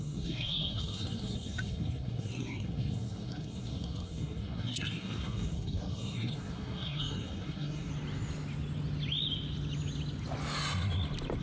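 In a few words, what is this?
water splashing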